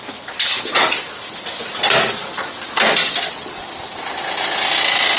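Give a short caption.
A steel car rotisserie and the stripped Holden VK Commodore body shell on it being turned by hand: several sharp metal clunks and clicks from the pivots and shell.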